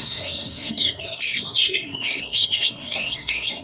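A hiss for about the first second, then an oriental magpie-robin sings a fast run of varied, high whistled and chattering notes.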